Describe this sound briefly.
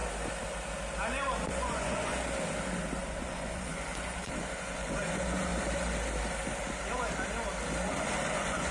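Lada Niva's four-cylinder engine revving up and down again and again as the car churns through mud, with a few sharp knocks along the way.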